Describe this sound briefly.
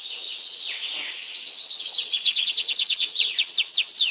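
Natural bush ambience: a steady high-pitched drone of insects, with a bird calling in two loud runs of rapidly repeated chirping notes.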